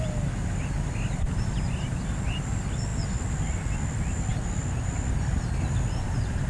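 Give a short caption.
Rural field ambience: scattered short bird calls over a steady high-pitched whine and a low steady rumble.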